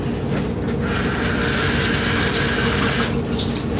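Kitchen tap running for about two seconds as a bunch of parsley is rinsed under it. The tap comes on about a second in and is shut off a little after three seconds.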